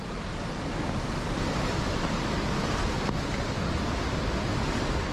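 Steady rushing of a mountain river, with wind buffeting the microphone.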